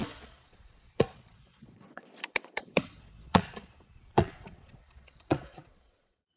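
Sharp chopping strikes on wood: about seven hard blows at uneven intervals, with a quick run of lighter taps in the middle. The sound cuts out abruptly near the end.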